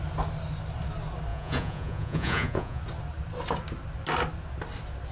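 Handling noise on a wooden speaker cabinet: a few scattered clicks and knocks, with one sharp knock about four seconds in, over a low steady hum.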